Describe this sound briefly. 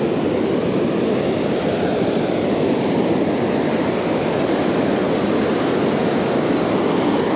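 Steady rush of ocean surf breaking on a sandy beach, with a few brief knocks from plastic buckets being handled.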